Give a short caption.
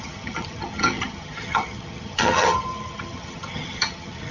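Scattered metal clicks and clinks from a steel laptop swing-arm mount being handled at its wall plate while a lag bolt is fitted.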